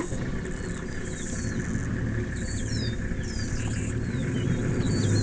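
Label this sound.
vehicle engine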